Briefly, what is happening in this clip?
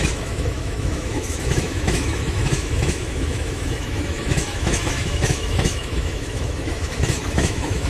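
Passenger express coaches rolling past at speed: a steady low rumble of wheels on rail, with repeated clicking clacks as the wheels cross rail joints.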